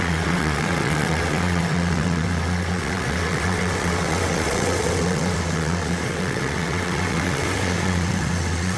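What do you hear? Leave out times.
East Midlands Railway Class 222 Meridian diesel multiple units running, their underfloor diesel engines giving a steady low drone as a train moves along the platform.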